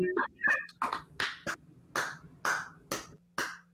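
A string of sharp hand claps or snaps, about two a second and a little uneven, each one short and separate.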